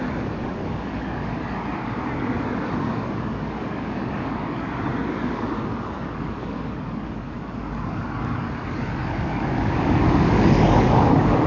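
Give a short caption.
A road vehicle passing along the road.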